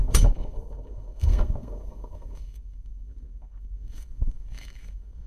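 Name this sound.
screwdriver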